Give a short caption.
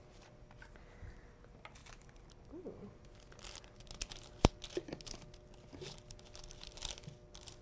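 Small plastic glitter packets crinkling and being torn open.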